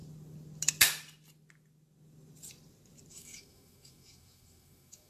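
A half-inch handheld circle paper punch snapping through cardstock, one sharp click about a second in, followed by faint rustling as the punch and paper are handled.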